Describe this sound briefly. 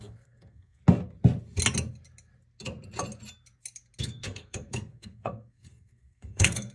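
Metal clicks and knocks of a crescent wrench working the nut of a toilet's braided supply line at the chrome shutoff valve as it is loosened.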